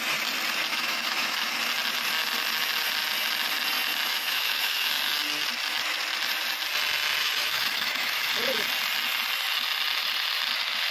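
Angle grinder spinning a paper disc, about six sheets thick, pressed against a rusty steel rod: a steady grinding noise. The paper cannot cut the steel, and the disc is wearing itself away against it.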